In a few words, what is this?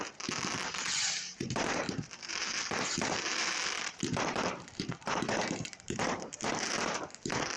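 fireworks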